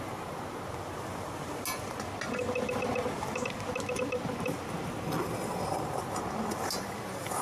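Steel stirring rod knocking and scraping against the crucible in a melting furnace. A sharp click about two seconds in is followed by a quick run of light metallic clicks with a faint ring for a couple of seconds, then one more sharp click near the end.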